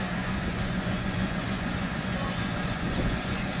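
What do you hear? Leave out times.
Diesel locomotive engine running with a steady low hum as the engine moves slowly along the station track.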